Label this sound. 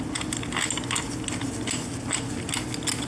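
caliper tool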